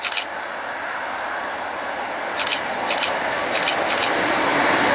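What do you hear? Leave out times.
Electric-hauled passenger train approaching on the main line.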